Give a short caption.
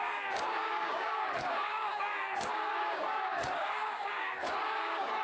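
Men's voices chanting and crying out together.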